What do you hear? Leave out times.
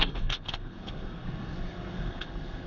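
Car driving on a snowy road, heard inside the cabin: a steady low rumble of engine and tyres.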